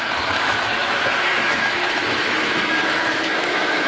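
HO-scale model train running along the track: a steady whir of the locomotive's motor and wheels on the rails.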